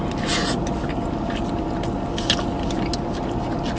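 Close-up mouth sounds of a man chewing a mouthful of a rice burrito bowl, with scattered wet clicks and smacks. A steady low hum runs underneath.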